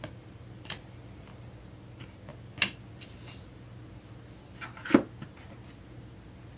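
Baseball trading cards being handled and set down on a desk: a few soft card clicks and taps, with two sharper ones a little after the middle and about two seconds later, over a faint steady hum.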